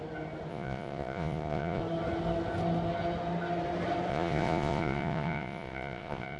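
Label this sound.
level crossing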